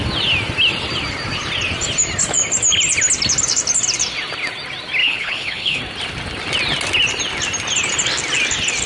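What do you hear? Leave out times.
Many birds chirping and calling together, a dense run of short, quick calls throughout.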